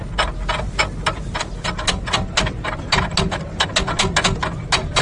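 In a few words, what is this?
bottle jack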